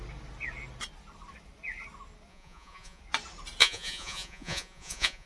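Steel spoon clinking and scraping against a steel plate while cream is served onto glasses of lassi: about half a dozen sharp clicks, the loudest near the middle. A low hum stops about a second in, and a few faint bird chirps sound behind.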